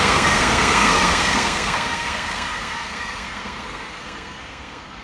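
Two coupled Class 387 Electrostar electric multiple units running through the station at speed and moving away. A steady whine drifts slightly down in pitch while the rolling noise fades over the last few seconds.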